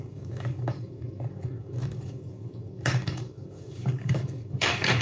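Hard plastic toy shark and its clear plastic fin being handled and pushed into place: scattered clicks and knocks, the loudest a brief scraping burst near the end, over a steady low hum.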